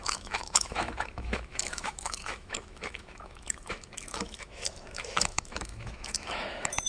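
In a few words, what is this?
chewing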